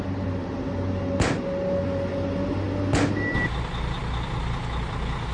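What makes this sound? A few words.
truck engine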